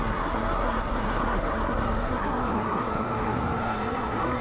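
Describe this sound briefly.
Car driving at highway speed: steady tyre and road rumble with the engine's low drone, the bass swelling a little at times.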